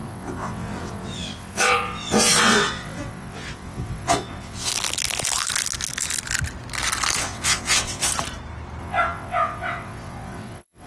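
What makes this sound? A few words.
dog kibble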